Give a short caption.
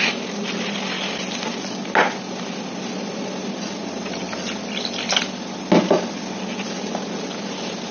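A silicone whisk stirring thick flour batter in a plastic mixing bowl, with scattered sharp taps and clicks of the whisk and hands against the bowl, and short soft pours of liquid in between.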